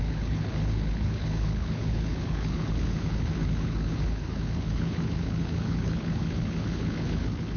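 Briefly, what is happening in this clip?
Cabin sound of a Britten-Norman Islander's twin piston engines and propellers on approach.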